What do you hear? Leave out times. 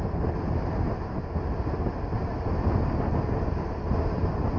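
Cab-interior sound of a Scania 111 Super truck's 11-litre six-cylinder diesel engine running while it drives. The engine noise is loud and steady.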